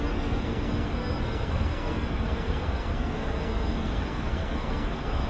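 Steady road traffic noise from a busy elevated highway: a continuous rumble of passing cars and trucks. A faint steady hum fades out about halfway through.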